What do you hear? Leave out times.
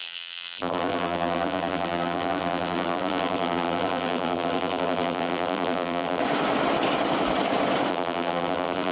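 Compressed air from a blow gun blasting cleaner out of a motorcycle throttle body and its small parts.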